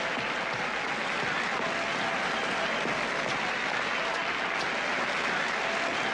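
Large crowd applauding steadily, a dense wash of clapping with scattered sharper claps standing out.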